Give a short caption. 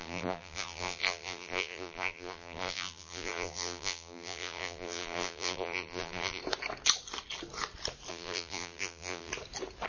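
Close-miked chewing of a mouthful of food.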